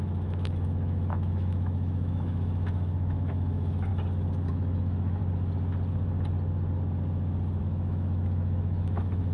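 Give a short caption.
Steady low drone of a fishing boat's engine running.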